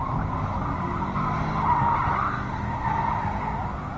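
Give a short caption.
A car's tyres squealing as it slides hard around the cones.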